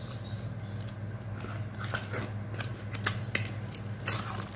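Cardboard and trading cards being handled: scattered light rustles and clicks as a damage-counter sheet and a stack of Pokémon cards are taken out, over a steady low hum.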